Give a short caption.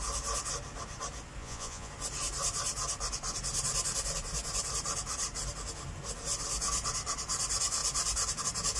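Sharpie felt-tip permanent marker rubbing on a colouring-book page in quick back-and-forth strokes as an area is filled in, in stretches broken by short pauses.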